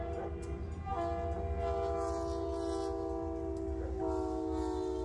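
Freight diesel locomotive blowing its multi-note air horn for a grade crossing as it approaches and passes: a blast ending about half a second in, a long blast, and another starting about four seconds in. Under the horn runs a steady low rumble.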